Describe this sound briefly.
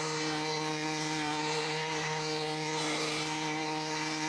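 Kawasaki TJ23V two-stroke hedge trimmer engine running at high revs while its blades cut through weeds and vines.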